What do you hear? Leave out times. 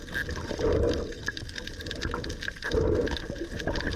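Muffled underwater water noise picked up by a camera in its waterproof housing.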